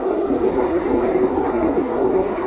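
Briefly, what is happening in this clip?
Subway train running, heard from inside the car: a steady rumble and hum of wheels and motors.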